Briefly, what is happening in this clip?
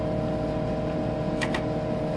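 Steady electrical hum of a Tektronix 4054A vector graphics computer running, with a few soft key clicks on its keyboard.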